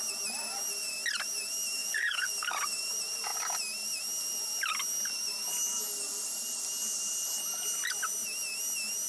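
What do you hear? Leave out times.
Electric manicure drill with a green-band carbide cutter running with a steady high whine that wavers slightly in pitch, with irregular short scratchy grinding strokes as the bit files old gel polish off fingernails.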